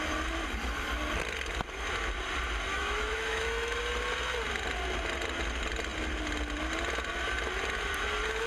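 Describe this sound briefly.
Winged dirt-track sprint car's methanol-burning V8 heard onboard at racing speed.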